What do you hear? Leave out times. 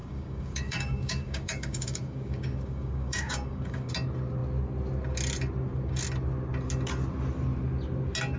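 Ratcheting wrench tightening bolts on an aluminium carrier mounting plate.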